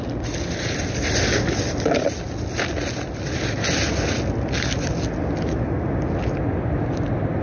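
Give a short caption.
Steady low rumble of city road traffic.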